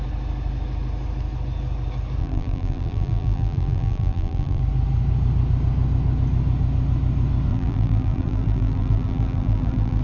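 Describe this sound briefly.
2005 Subaru WRX STi's turbocharged 2.5-litre flat-four boxer engine idling steadily.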